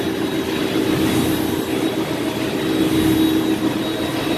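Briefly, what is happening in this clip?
Portable carpet-cleaning extractor running steadily: the whine of its vacuum motor, with the hiss of the wand spraying at about 300 PSI and sucking water back as it is drawn across the carpet.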